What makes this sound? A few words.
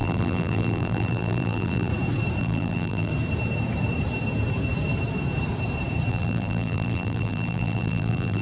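ambient noise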